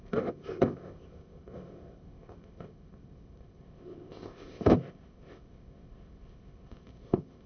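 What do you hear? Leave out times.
Books and metal-plated bookends being handled and set in place on a melamine tabletop: four separate knocks.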